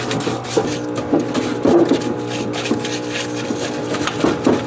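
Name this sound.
air blow gun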